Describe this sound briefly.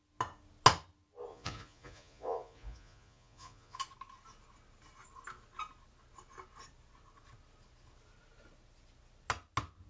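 Hammer blows on a part rusted fast in a Stihl SR 420 blower engine, struck to knock it loose.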